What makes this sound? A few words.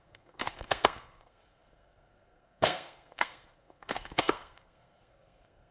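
airsoft rifle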